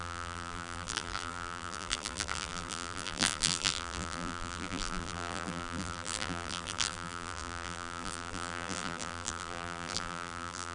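Sheet of origami paper being folded and pressed flat by hand: scattered short paper crackles and clicks, thickest about three and a half seconds in, over a steady faint hum.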